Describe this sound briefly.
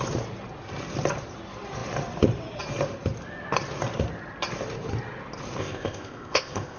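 Metal tongs clicking and scraping against a stainless steel bowl as popcorn is tossed, with the dry rustle of the popped kernels.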